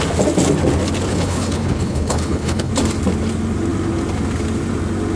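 Off-road vehicle engine idling with a steady low drone, with a few sharp knocks: one at the start, one about half a second in and one about three seconds in.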